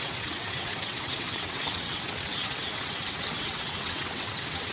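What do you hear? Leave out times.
Small fountain jets splashing steadily into a shallow pool of water, a continuous hiss of falling water.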